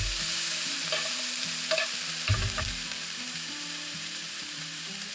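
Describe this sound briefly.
Julienned vegetables sizzling in oil in a frying pan while being stir-fried with tongs, which click and scrape against the pan now and then.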